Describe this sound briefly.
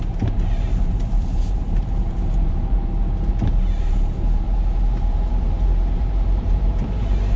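Car driving at a steady speed: a steady low rumble of road and engine, with a faint engine tone over it and a few faint ticks.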